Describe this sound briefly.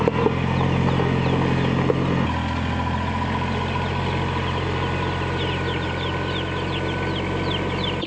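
Kubota compact tractor's diesel engine running steadily as it drives, with chicks peeping in the tub on its loader.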